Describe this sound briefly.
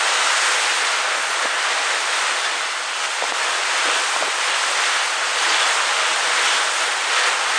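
Steady rush of wind and sea waves on open water, with wind on the microphone.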